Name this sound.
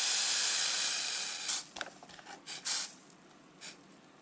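cup noodle preparation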